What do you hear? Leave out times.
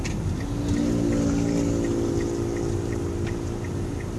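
Car's engine and road noise heard from inside the cabin while driving in city traffic, a steady low rumble.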